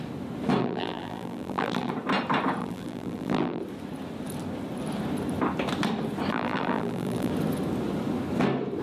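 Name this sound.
drop table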